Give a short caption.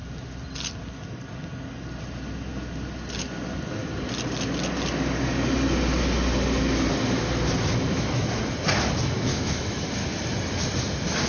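DSG-class diesel shunting locomotive running on the rails.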